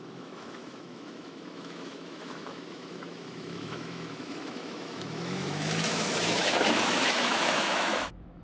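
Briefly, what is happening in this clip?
Mercedes-Benz GLC 300 4Matic's turbocharged four-cylinder engine running at low revs on a dirt trail, its pitch rising and falling. A loud rushing noise builds as the SUV comes close and passes.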